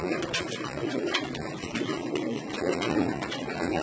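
Domestic pigeons cooing in a loft, a repeated low warble throughout, with scattered sharp clicks.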